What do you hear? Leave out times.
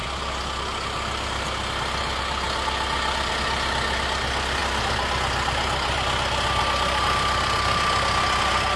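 Kubota M4-071 tractor's diesel engine running steadily, growing slightly louder.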